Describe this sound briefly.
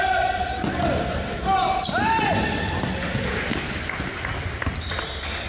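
A basketball being dribbled on a hardwood gym floor during a game, with players' voices calling out, all echoing in a large hall.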